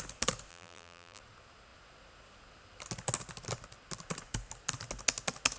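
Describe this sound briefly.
Typing on a computer keyboard.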